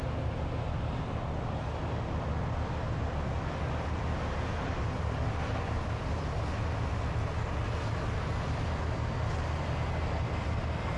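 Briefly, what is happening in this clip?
Steady low rumble of city traffic.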